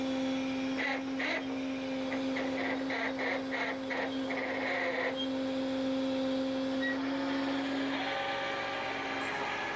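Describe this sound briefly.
Tow truck winching a car: a steady pitched whine from the truck's winch drive and engine running under load. The pitch steps slightly a couple of times.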